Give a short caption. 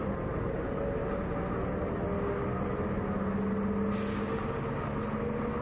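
MCW Metrobus double-decker's Cummins diesel engine running as the bus drives along.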